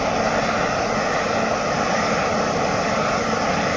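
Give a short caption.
A propane shrink-wrap heat gun burns steadily through a six-foot extension wand, the so-called didgeridoo, as it heats and shrinks plastic boat wrap. It makes a continuous rushing flame noise with a thin, steady whistle-like tone.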